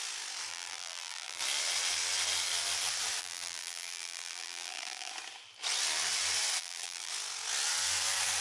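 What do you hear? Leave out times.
Electric hand drill with a long bit boring into a bowling ball's shell and core around a thumb insert, running in long stretches with a few short stops.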